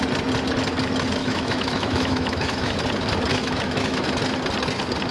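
A small stationary gas engine runs steadily, driving a corn mill. The mill's wooden meal-sifting screen shakes with a fast, continuous rattle as cornmeal is ground and sifted.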